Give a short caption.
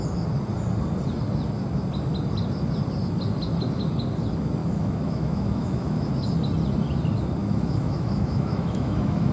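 Insects keep up a steady high-pitched drone.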